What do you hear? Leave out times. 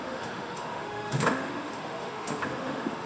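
Metal clicks and clinks of a strut spring compressor's hooks and threaded rod being set against a front strut's coil spring.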